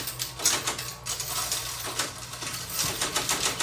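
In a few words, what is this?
coin counter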